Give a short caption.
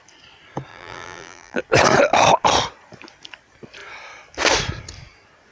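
A person coughing.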